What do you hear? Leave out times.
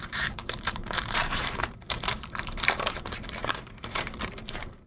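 Foil wrapper of a Magic.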